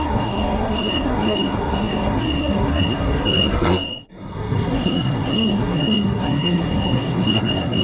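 Sydney double-deck train's sliding passenger doors: warning beeps about twice a second over a steady carriage hum, and the doors shutting with a thud about four seconds in. After a short gap, the same beeping starts again, with another thud near the end.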